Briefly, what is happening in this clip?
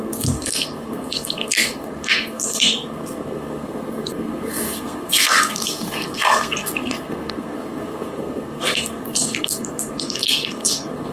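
Soft, wet reclaimed clay squelching under a hand as it is scooped, pressed and spread over plaster batts. The squelches and wet smacks come short and irregular, some in quick clusters.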